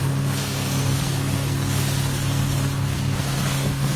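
Speedboat engine running at a steady cruising hum as the boat moves across open sea, with water rushing past the hull and wind buffeting the microphone.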